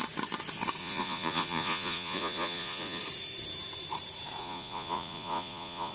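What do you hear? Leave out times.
Car wash vacuum hose running with a steady hiss and a faint high whine.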